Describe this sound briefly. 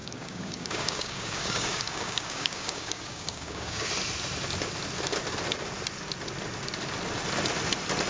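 Thunderstorm sound: steady rain falling, with thunder rumbling low underneath.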